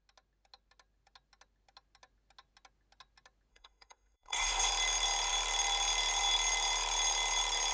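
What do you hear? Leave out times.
A clock ticking steadily, fading in and growing louder.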